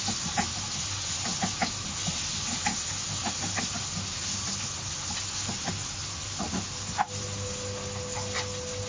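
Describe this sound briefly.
Sliced onions and ginger sizzling in oil in a non-stick wok, with the spatula clicking and scraping against the pan as it stirs.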